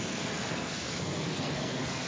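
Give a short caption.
Steady, loud machinery noise of an automatic forging line with a CNC hydraulic forging hammer running.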